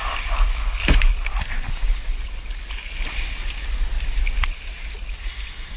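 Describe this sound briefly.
Wind rumbling on the microphone and water sloshing around a plastic fishing kayak at sea.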